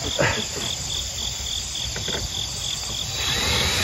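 A cricket chirping in a steady, even rhythm of about three to four high pulses a second, with a few faint knocks underneath.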